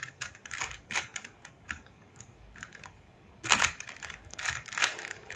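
Plastic 3x3 Rubik's Cube being turned by hand: irregular clicks and clacks as the layers snap round, with the loudest clacks about three and a half and four and a half seconds in.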